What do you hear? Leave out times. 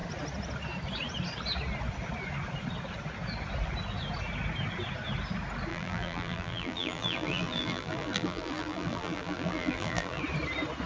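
Small birds chirping and singing.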